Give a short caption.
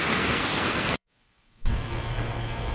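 Wind blowing across the microphone, a steady rushing noise.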